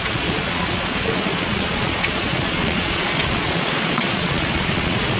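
Steady background hiss with a couple of sharp clicks and a few faint, brief rising high chirps.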